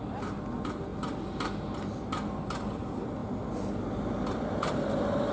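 Parked fire engines' diesel engines idling as a steady low rumble, with a regular ticking about two to three times a second; the engine sound grows louder near the end.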